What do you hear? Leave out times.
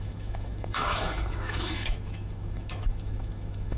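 Steel ladle stirring and lifting thick, finished potato curry in a kadhai, scraping and clinking against the pan over a low steady hum.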